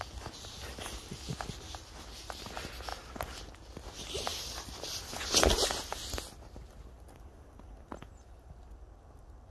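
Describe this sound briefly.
A dog and footsteps moving through snow, crunching unevenly.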